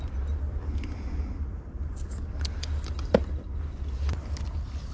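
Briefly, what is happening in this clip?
Wind rumbling on the microphone, with small clicks and scrapes from a glow-in-the-dark metal jig and fishing tackle being handled.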